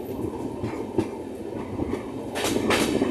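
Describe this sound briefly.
Passenger train running along the track: a steady rumble of wheels on rails with irregular clacks from the wheels over the rail joints.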